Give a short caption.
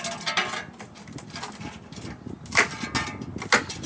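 Pry bar tearing up old floor boards: an irregular run of sharp cracks and knocks, wood splitting and steel striking wood, with a few short creaks.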